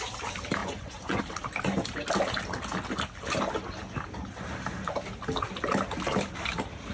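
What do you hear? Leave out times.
Pig eating chopped greens: wet, irregular munching and snuffling with many short crunching clicks.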